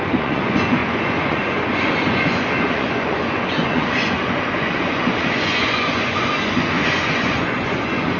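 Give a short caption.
Double-stack intermodal container train rolling past on a curve: a steady rumble of the cars, with a thin, high, steady wheel squeal and scattered sharp clicks from the wheels on the rails.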